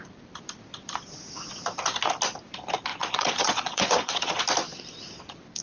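Computer keyboard typing: a run of quiet, irregular key clicks.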